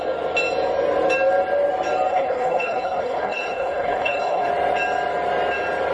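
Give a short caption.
MTH Mark Twain Zephyr O gauge model train running along three-rail track.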